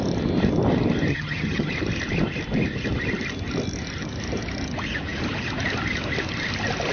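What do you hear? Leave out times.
Wind buffeting the microphone over water lapping and slapping against a kayak hull, a steady uneven rush.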